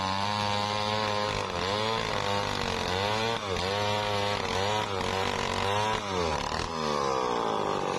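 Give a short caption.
Home-assembled two-stroke chainsaw ripping lengthwise through an albasia log, running near full throttle.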